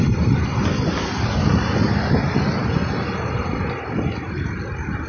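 Low, uneven rumble of wind and road noise while riding a bicycle, heard on a handlebar-mounted phone; it eases off somewhat about four seconds in.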